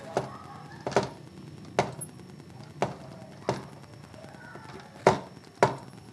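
Irregular sharp knocks and clunks from a CRT TV's main circuit board being shaken and jostled in its chassis, about eight in all, with the loudest near the end. The shaking is a test for a loose solder joint.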